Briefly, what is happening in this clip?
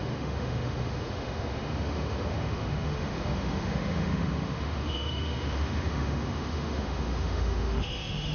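Road traffic driving through a flooded underpass: a steady rumble of engines and tyres on the wet road.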